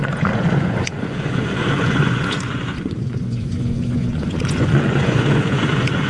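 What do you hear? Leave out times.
KitchenAid Architect Series II KDTE304DSS dishwasher in its wash cycle, heard from inside the tub: water jets spraying and splashing over the racks and dishes in a steady rush. A faint low hum comes and goes, and the sound breaks off abruptly several times.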